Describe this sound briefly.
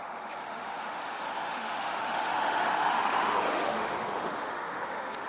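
A vehicle driving past on a paved road.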